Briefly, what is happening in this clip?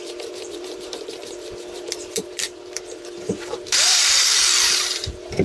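Corded jigsaw cutting a slot in a softwood board.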